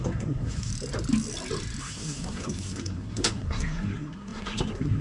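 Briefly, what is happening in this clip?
Small waves lapping and splashing against an aluminum boat hull in irregular little slaps, over a low steady hum.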